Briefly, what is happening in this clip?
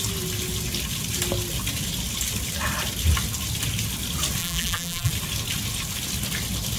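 Steady rush of running water.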